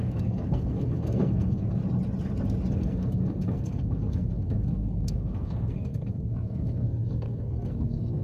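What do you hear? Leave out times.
Four-wheel-drive vehicle driving slowly along a soft dirt track, heard from inside the cabin.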